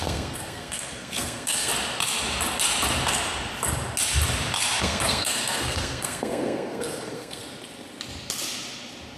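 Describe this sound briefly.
Table tennis rally.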